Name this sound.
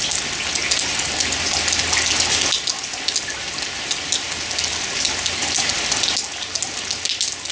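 rain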